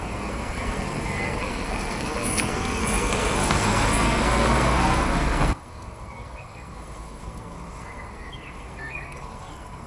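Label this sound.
crossing bell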